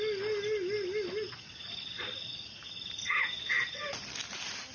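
A high, trembling wail, like a voice crying, for the first second and a half, over steady insect trilling. Two short cries follow near the middle, then a rushing hiss about four seconds in.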